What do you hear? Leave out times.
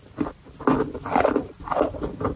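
A person biting and chewing chalk: a continuous, irregular run of short, crisp crunches as the chalk breaks up in the mouth, with a few brief lulls.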